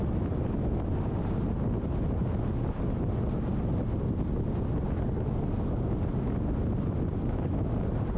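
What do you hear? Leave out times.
Steady wind and road noise of a car being driven, an even deep rush with no change throughout.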